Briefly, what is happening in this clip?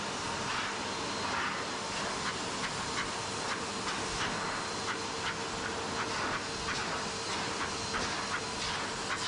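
High-velocity dog dryer blowing steadily through its hose nozzle into a thick dog coat: a loud rushing hiss over a steady motor whine.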